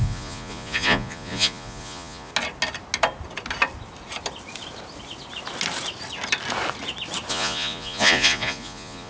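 Flat-blade screwdriver prying a rusty rear brake caliper off its bracket on a Mercedes ML350: scattered short metal clicks and scrapes, with one sharper click near the end.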